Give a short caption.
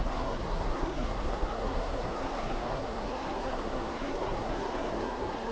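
Eel River running steadily over shallow gravel riffles, a constant rushing of water. Wind on the microphone adds a low rumble now and then.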